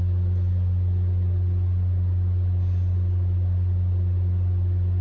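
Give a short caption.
Diesel-hauled MBTA commuter train standing at a station platform, its locomotive idling with a steady, loud low hum that does not change.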